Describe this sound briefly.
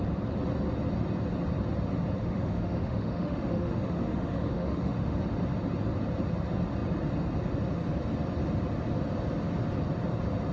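Cabin noise of an Airbus A320-216 in flight, from its CFM56-5B turbofan engines and the airflow over the fuselage, heard from a seat over the wing during the climb after takeoff. A steady noise with a faint constant tone in it.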